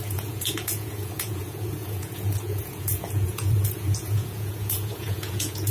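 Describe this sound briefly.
Batter-coated cauliflower florets deep-frying in hot oil in a kadai.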